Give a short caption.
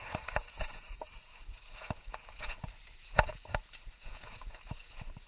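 Footsteps on a rocky, brushy trail: irregular knocks and crunches underfoot with branches rustling and scraping past.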